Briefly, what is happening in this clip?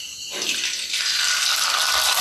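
Batter-coated potato stick frying in hot oil in a steel kadai.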